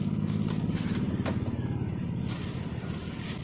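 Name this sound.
engine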